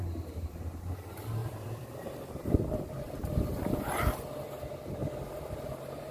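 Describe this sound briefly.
Golf cart driving along.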